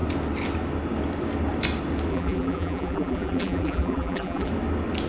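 Someone eating milk-soaked cereal: scattered faint crunches of chewing and clicks of a metal spoon in a ceramic bowl, with one sharper click about two seconds in, over a steady low hum.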